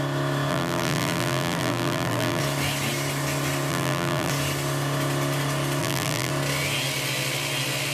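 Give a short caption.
Sawmill's power-unit engine started by jumping the starter with a screwdriver.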